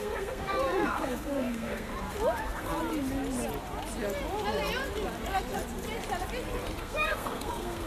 Rīga, Latvia, walk in zoo
walk in zoo. sennheiser ambeo smart headset recording
Vidzeme, Latvija, 13 August 2022, ~15:00